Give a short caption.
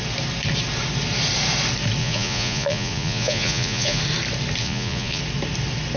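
Light clicks and taps of a utensil against a container.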